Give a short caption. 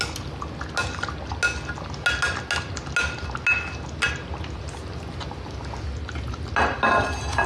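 Spatula scraping sautéed mushrooms off a cutting board into a cast-iron skillet.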